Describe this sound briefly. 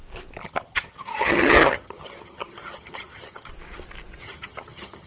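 Close-miked biting and chewing of fresh watermelon.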